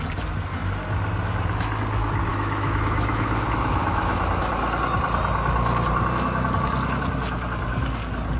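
Ram pickup truck's engine running at low speed as the truck with its camper creeps forward, with tyres crunching over the snowy gravel track.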